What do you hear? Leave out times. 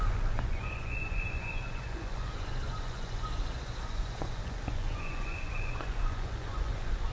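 Wild turkey gobbling.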